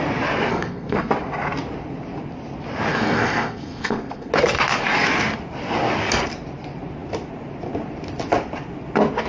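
A Lego model being turned by hand on a tabletop: its plastic baseplate scrapes and slides in several short rasping bursts, with scattered sharp plastic clicks and knocks.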